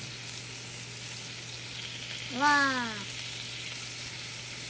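Thin bacon slices sizzling as they fry in a non-stick pan with no added oil, over a steady low hum. About two and a half seconds in, a short voice sound falling in pitch rises briefly above the sizzle.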